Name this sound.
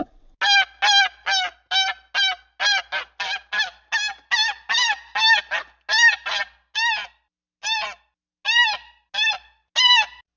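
swan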